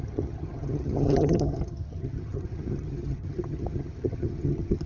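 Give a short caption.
Underwater ambience in shallow surf picked up by a submerged camera.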